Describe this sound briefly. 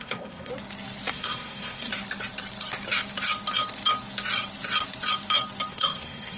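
Diced bacon sizzling in a frying pan as a slotted spatula stirs it.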